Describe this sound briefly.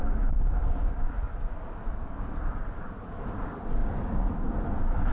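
Rolls-Royce Trent XWB engines of an Airbus A350 climbing out overhead.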